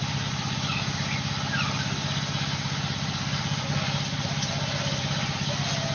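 Steady low hum of a small engine or motor running without change.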